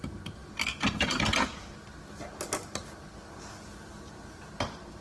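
Light clicks and rustling from hands handling things close by, in two short clusters: about a second in, and again near the end.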